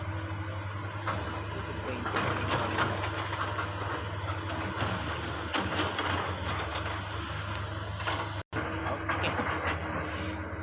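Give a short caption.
Diesel engines of hydraulic excavators running steadily, with a few short knocks.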